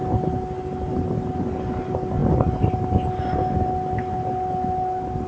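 Heavy cargo-lifting machinery: a steady mid-pitched tone over a low engine rumble and scattered knocks and clanks as the ship's crane lowers a railcar onto a multi-axle trailer.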